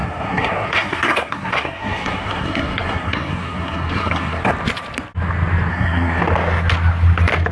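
Skateboard wheels rolling on concrete with a steady low rumble, broken by sharp clacks of boards hitting the concrete. The rolling gets louder about two-thirds of the way in.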